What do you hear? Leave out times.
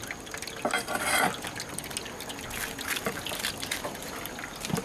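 Grape juice trickling and dripping from the spout of a wooden basket wine press into a metal pot, with irregular clicks and knocks as the press's lever is worked.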